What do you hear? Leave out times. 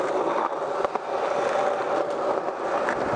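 Skateboard wheels rolling steadily over smooth concrete, broken several times by sharp clacks of the board striking the ground.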